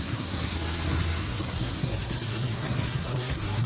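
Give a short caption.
Steady low engine hum of street traffic, with the hiss of a pan of hot oil frying over it.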